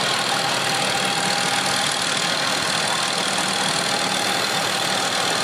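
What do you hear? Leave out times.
Tractor engine running steadily as it drives a front-mounted brush mulcher through brush.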